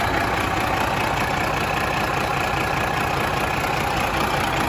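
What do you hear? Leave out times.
12.7-litre Detroit Series 60 inline-six diesel, freshly overhauled, idling steadily.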